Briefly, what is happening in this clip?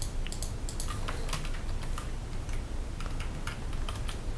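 Typing on a computer keyboard.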